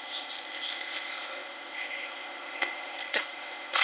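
A few faint ticks of the last cracked-wheat grains settling in a large steel pot, then one sharp click near the end, the loudest sound.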